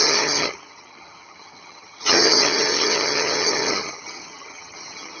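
Industrial lockstitch sewing machine stitching a blouse panel in two runs: a short burst at the start, then a longer run of about a second and a half beginning about two seconds in.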